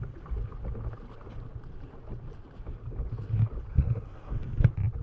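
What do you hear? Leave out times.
River water rushing and lapping against a kayak's hull and a camera mounted just above the surface as the boat drifts through riffles, a constant low rumbling wash.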